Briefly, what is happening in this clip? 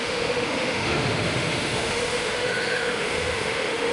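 Electric go-karts running on an indoor track: a steady motor whine with tyre noise that swells and fades as karts pass.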